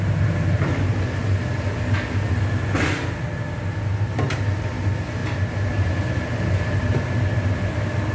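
Steady low drone of commercial kitchen machinery. Over it come a few sharp knocks and a brief swish as a long steel paddle stirs liquid in a large stainless tilting pan.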